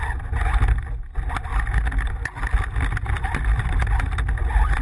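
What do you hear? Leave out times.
Radio-controlled off-road car driving over rough ground.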